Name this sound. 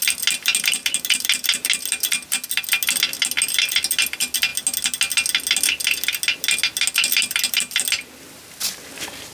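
stirring rod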